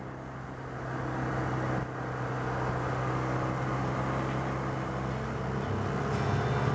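BMW R1150R Rockster's boxer-twin engine running steadily under way, mixed with wind and road noise. It grows louder about half a second in and again near the end.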